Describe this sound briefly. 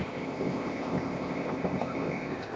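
Motorcycle engine running steadily while riding along, heard from the rider's seat.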